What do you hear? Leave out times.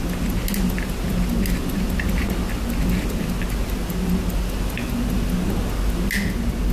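Invicta quarter-repeater pocket watch ticking: a faint, fast, even tick.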